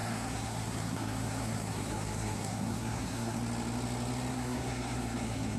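Mahindra 575 DI tractor's four-cylinder diesel engine running steadily at close range, under load as it tows a mud-stuck Eicher tractor and trolley.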